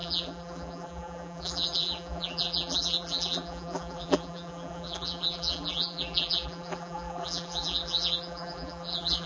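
Aviary songbirds chirping and singing in short bursts of quick high notes, four phrases with pauses between them, and a single sharp click about halfway through.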